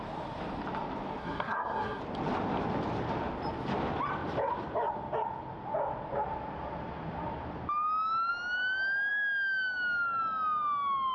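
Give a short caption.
Several dogs barking over one another, broken off abruptly by a short quieter stretch.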